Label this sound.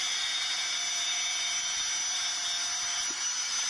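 angle grinder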